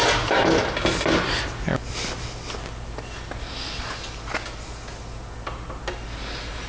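Aluminium gangway beams knocking together as they are handled and set into place: four or five sharp clacks within the first two seconds, then only faint taps over a steady low hum.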